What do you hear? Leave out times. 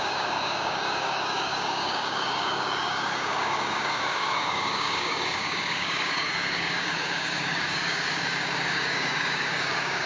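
Marshall 702 tractor's diesel engine running steadily while it drives the bale wrapper. Its pitch drifts down and back up a couple of times.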